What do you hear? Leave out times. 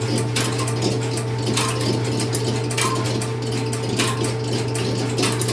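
Strowger Carlson X-Y telephone switch equipment with its interrupter running.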